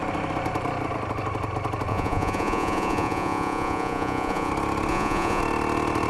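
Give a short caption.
1975 Can-Am 250 TNT's two-stroke single-cylinder engine running steadily at low revs.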